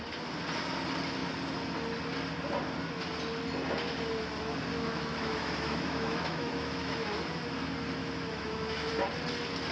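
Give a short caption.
CAT 340F UHD demolition excavator with its Cat C9.3 diesel running steadily under load, a hydraulic whine wavering slightly in pitch as the long-front boom works its demolition tool. A few sharp knocks and cracks of concrete breaking stand out now and then.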